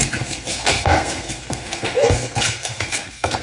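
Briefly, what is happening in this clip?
A boxed wax warmer and its packaging being handled and unpacked.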